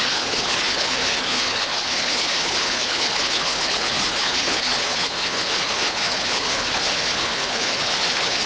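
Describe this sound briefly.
Heavy rain pouring steadily on tree foliage: a dense, even hiss.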